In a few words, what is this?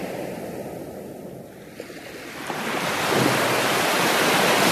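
ocean waves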